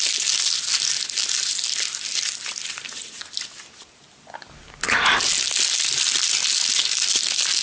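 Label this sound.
crinkly sheet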